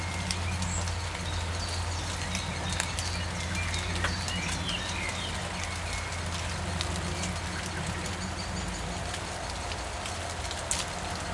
Soundscapes > Urban
Ambience (MONO) recording. At the beginning you can hear light rain. At the recording the rain ceased. You can hear, bird songs, car, train and plains in the far distance at some time.
background, atmo, background-sound, rain, bird, ambience, bavaria, atmospheric, ambiance